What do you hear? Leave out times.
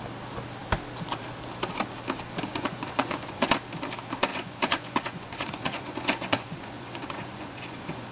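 T10 screwdriver backing out the small screws of a DVR's metal hard-drive bracket.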